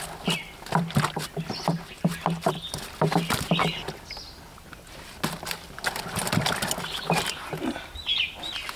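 Live silver barb and Nile tilapia flapping and splashing in a shallow plastic basin of water as they are handled and tipped in from a mesh keep net: irregular wet slaps, splashes and knocks against the plastic.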